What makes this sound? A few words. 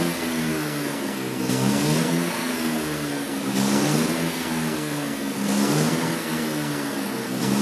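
car engine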